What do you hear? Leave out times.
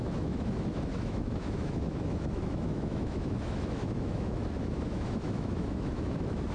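Steady road and wind noise from a car driving, a low, even rumble.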